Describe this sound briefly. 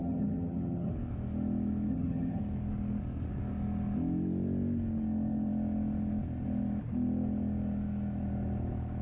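A small off-road vehicle's engine running steadily, its pitch stepping up and down as the throttle changes.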